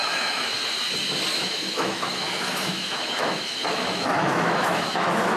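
Milwaukee M18 battery drum drain snake running, its 7/8-inch spring cable spinning and rattling in a floor drain clogged with roots and wet wipes. A steady high whine stops about two-thirds of the way through, and a denser rattling noise follows.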